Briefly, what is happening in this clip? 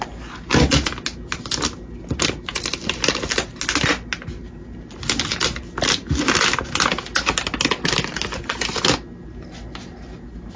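Crinkly plastic anti-static bag rustling and crackling in irregular bursts as it is opened and a circuit board is pulled out.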